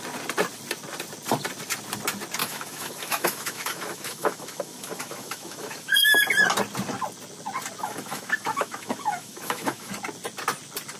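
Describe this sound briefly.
Clothes being handled and folded by hand: soft fabric rustling and small taps and clicks.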